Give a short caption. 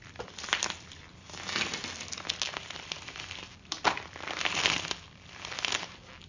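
Nearly flat knobby mountain-bike tyre squashing and scuffing on a gritty concrete floor under load. It makes irregular crinkling, crunching noises.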